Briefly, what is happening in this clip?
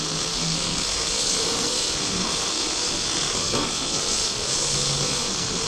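A steady, loud hiss with a faint low hum that comes and goes and a few soft clicks.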